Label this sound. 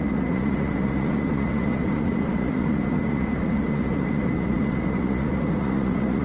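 fire truck engine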